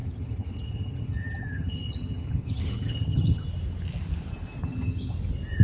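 Birds calling with short chirps and little falling whistles, over a thin, steady high tone that comes and goes. A couple of low thuds come about halfway through and near the end.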